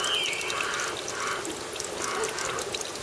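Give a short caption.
A thin stream of water trickling and dripping over rock, a fine crackle of small drips and splashes.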